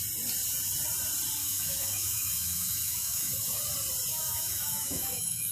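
A steady rushing hiss, strongest in the high treble, that cuts off abruptly at the end.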